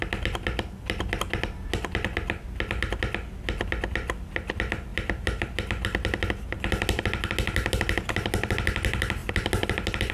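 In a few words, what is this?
mechanical keyboard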